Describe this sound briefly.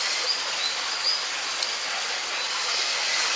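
Outdoor forest ambience.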